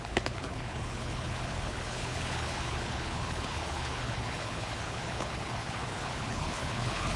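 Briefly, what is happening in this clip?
Steady rain falling.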